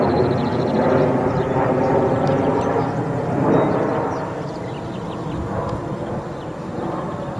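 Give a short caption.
Twin-engine jet airliner flying overhead.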